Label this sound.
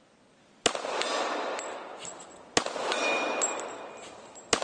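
pistol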